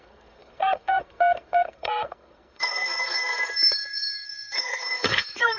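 A phone number being dialled as a quick run of about six short beeps, then a telephone bell ringing loudly in two bursts until it is answered.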